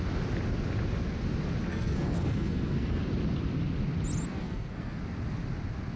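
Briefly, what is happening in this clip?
Steady wind rushing over an action camera's microphone, the airflow of a paraglider in flight.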